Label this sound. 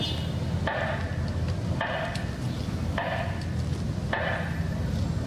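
metronome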